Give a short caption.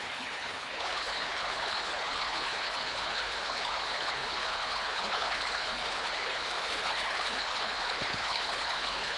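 Steady rushing outdoor background noise, tagged as running water.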